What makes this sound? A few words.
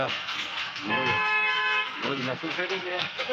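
vehicle horn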